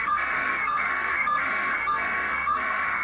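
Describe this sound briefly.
Helicopter running on the ground with its main rotor turning.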